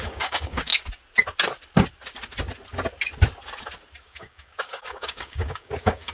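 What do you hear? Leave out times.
Irregular knocks and clinks of cups and kitchen items being handled while coffee is made.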